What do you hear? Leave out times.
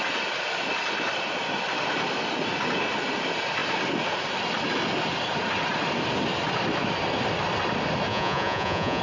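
BNSF freight train rolling past, steel wheels clacking over the rail joints with a steady metallic ringing over the rumble of the cars.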